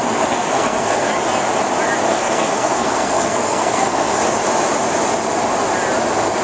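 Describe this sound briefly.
Loud, steady drone of an aircraft cabin: engine and airflow noise, with no change in level, and voices faintly underneath.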